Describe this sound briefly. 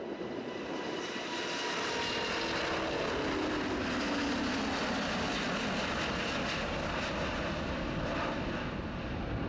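Wide-body jet airliner's engines at takeoff thrust as it climbs past.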